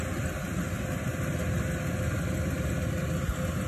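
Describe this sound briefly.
Kubota crawler combine harvester's diesel engine and threshing machinery running steadily at working speed.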